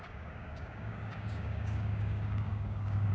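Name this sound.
engine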